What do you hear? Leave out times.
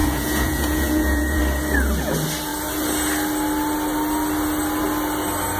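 AXYZ 6010 CNC router running a program: its 5 HP HSD spindle holds a steady whine while the axis drive motors whine up in pitch, hold, and wind back down as the gantry makes several moves.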